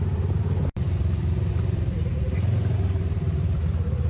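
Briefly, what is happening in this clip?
Engine of an off-road side-by-side buggy running steadily while driving along a dirt road, heard from inside the open cab.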